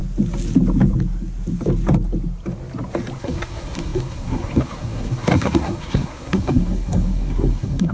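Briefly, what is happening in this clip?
Water sloshing and slapping against a plastic Hobie Outback kayak hull, with wind buffeting the microphone. Scattered knocks and splashes come as a hooked grouper is brought alongside and lifted in a landing net.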